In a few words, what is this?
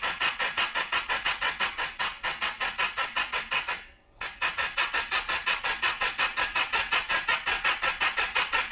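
bugle tube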